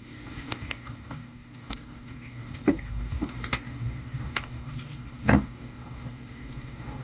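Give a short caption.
Kittens mewing faintly a few times, short thin high calls among scattered light clicks and taps from their play and from cats eating dry food.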